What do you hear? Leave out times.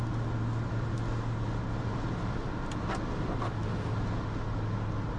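Inside the cabin of a 2001 Mini One R50, its 1.6-litre four-cylinder petrol engine holds a steady low drone at highway speed under a constant wash of tyre and road noise.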